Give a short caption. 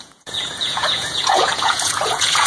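A dog splashing and lapping water at the edge of a shallow creek, in irregular bursts.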